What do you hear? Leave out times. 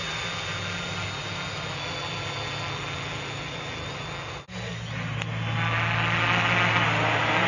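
Quadcopter motors and propellers whirring in flight, their pitch sliding down and up with the throttle.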